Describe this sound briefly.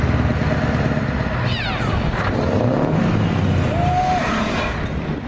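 Scania 164L V8 diesel tractor unit pulling away hard and driving past, its engine note rising and falling repeatedly as it accelerates through the gears.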